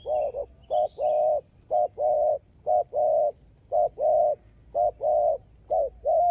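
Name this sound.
dove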